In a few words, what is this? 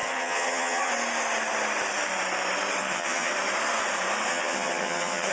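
tractor engine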